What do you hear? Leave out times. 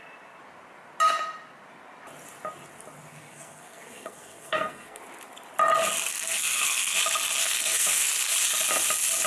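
Asparagus spears sizzling in hot fat in a frying pan.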